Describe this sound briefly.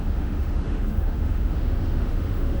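Slow city street traffic passing close by: car engines and tyres, a steady low rumble.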